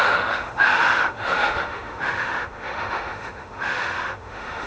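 Heavy, rapid breathing: short hissing breaths in and out about every three-quarters of a second, fading towards the end.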